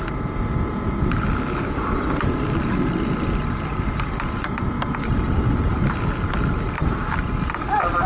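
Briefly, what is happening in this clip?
Jet engine rumble with a steady high whine over it, broken by scattered sharp clicks.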